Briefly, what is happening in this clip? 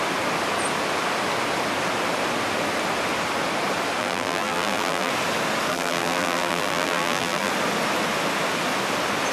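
Steady rush of flowing river water, loud and even.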